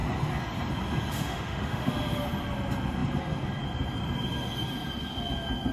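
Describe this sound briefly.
Los Angeles Metro A Line light rail train (Kinkisharyo P3010 cars) running past close by, a dense rumble of wheels on rail with a steady high squeal and a whine that slowly falls in pitch.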